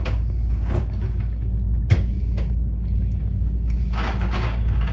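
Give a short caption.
Two cats eating wet food from metal bowls: soft wet chewing and licking in irregular spells.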